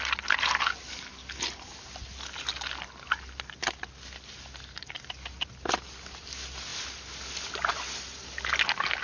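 Hands sloshing and splashing through shallow muddy water while feeling for mud snails, in irregular splashes with scattered small clicks, heaviest just after the start and again near the end.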